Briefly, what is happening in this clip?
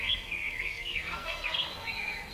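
Dawn chorus of songbirds chirping.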